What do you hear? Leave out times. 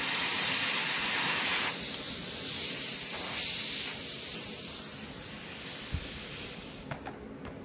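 Plasma cutter with Wish-brand consumables cutting 14-gauge steel plate.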